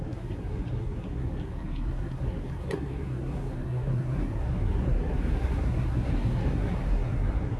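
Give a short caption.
Car driving on a road, recorded by a dashcam.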